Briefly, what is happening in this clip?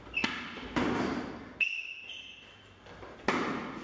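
Training sabres clashing blade on blade in irregular exchanges, about a dozen sharp clacks, many with a short ringing tone. Several hits land with a heavier thud.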